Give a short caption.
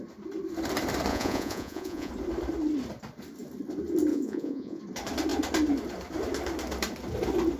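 Several domestic pigeons cooing in a loft, their low, rolling coos overlapping one after another. A rushing noise comes and goes underneath.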